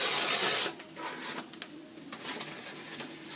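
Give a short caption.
A paper envelope being torn open.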